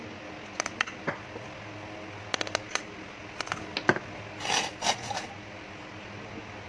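Light clicks and taps of a plastic measuring spoon against a small bowl as green tea powder is spooned in. A short scraping rustle comes about four and a half seconds in.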